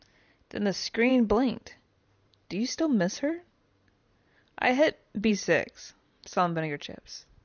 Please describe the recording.
Speech > Solo speech
“The Vending Machine Knows My Name” (surreal / absurd horror / deadpan weird)
A deadpan descent into vending machine madness. Bizarre, slightly creepy, and oddly emotional—perfect for strange audio fiction or voice acting with a twist. Script: It started when the vending machine said my name. I hadn’t put money in yet. Just walked up, craving chips. “Hello, Marcus,” it said. My name’s not on my badge. Not on my shirt. I don’t even go here. Then the screen blinked: “Do you still miss her?” I hit B6. Salt & vinegar. The bag came out already open. Yesterday it offered me forgiveness. Today it offered a knife and a choice. I think it’s trying to help. The weird part? The chips are still really good.
Script, absurd, weirdfiction, surrealhorror